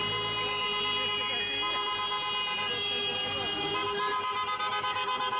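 Car horns of a slow-moving convoy honking together, several held notes overlapping in a steady chord, with fast repeated toots joining in over the last couple of seconds.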